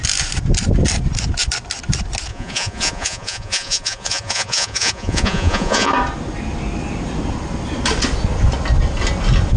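A cordless drill-driver backing out the oil pan bolts on an engine block, a quick run of sharp, even clicks about five or six a second. It stops a little before halfway through, followed by a louder clatter as the cast aluminium oil pan is worked loose, and a shorter one later.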